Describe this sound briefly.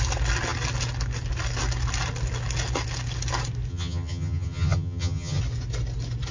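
Thin plastic bag crinkling and rustling as hands open it and handle the yarn skein inside.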